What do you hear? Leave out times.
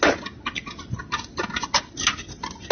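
Scattered small clicks, taps and scrapes, irregular and fairly faint, of a screwdriver and gloved hands working the wires and terminal screws inside an air-conditioning unit's control panel.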